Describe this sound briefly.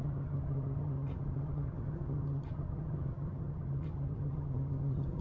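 Tuned BMW G80 M3's twin-turbo straight-six droning steadily at cruise, with tyre and road noise, heard from inside the cabin.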